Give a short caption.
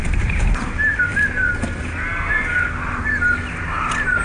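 A horse's hooves stepping on a sandy yard as it is led at a walk.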